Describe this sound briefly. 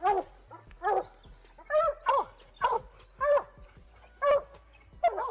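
Several bear hounds barking treed at the base of a tree.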